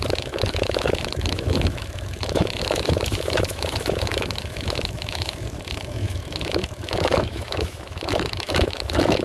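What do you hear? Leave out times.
Mountain bike being ridden over a rough dirt trail: a steady rolling rumble of the tyres with frequent small clatters and rattles of the bike.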